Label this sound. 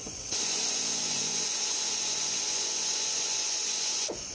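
power tool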